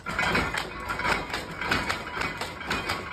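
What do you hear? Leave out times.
Shuttle powerlooms weaving cloth, running with a fast, rhythmic mechanical clatter.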